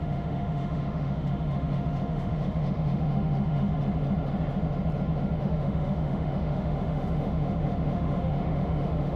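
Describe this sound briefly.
Canadian National F3A diesel locomotive's engine running steadily and getting gradually louder as it draws near.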